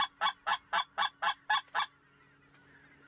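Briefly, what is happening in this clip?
A hand-blown duck call working passing birds.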